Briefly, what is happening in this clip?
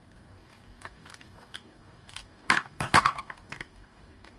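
Scissors snipping and plastic shrink wrap crinkling as the wrap is cut and peeled off a small plastic jar.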